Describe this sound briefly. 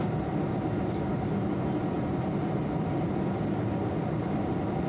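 Steady drone of a jet airliner in flight, heard from inside the passenger cabin: engine and airflow noise, deep and unchanging.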